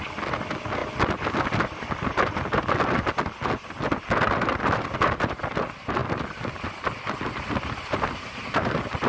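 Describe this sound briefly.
A moving passenger train heard from on board: a steady rattling clatter of wheels and carriage, with some wind noise on the microphone.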